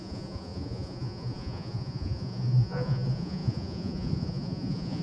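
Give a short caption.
Crickets chirping in a steady, unbroken high-pitched chorus.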